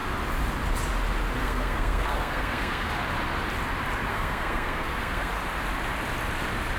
cologne, marzellenstr-eigelstein, unterführung
unterführung nachmittags, vorbeifahrende pkws, fahrardfahrer und fußgänger, zugüberfahrt
soundmap nrw: social ambiences/ listen to the people - in & outdoor nearfield recordings